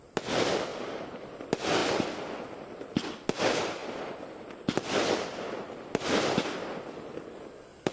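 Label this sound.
fireworks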